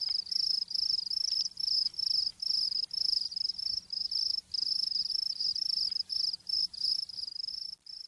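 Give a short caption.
Insects trilling steadily in a fast, high-pitched pulse.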